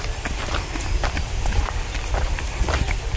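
Footsteps on dry, bare soil: irregular short crunches a few times a second, over a steady low rumble.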